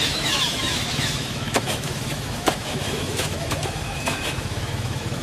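Outdoor tree-canopy ambience: a low steady hum with faint bird chirps, and a few sharp snaps in the middle.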